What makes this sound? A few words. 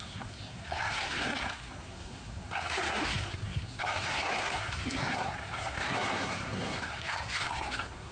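water splashing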